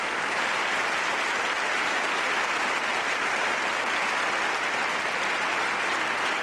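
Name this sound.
audience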